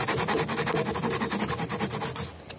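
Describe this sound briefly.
Tiny saw blade of a Stanley multi-tool cutting through a thin wooden stick in quick, short back-and-forth strokes.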